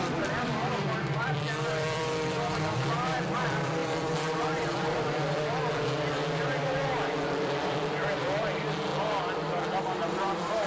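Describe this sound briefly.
Several stock-car engines racing around a dirt oval at once, their pitch rising and falling as the cars circle the track.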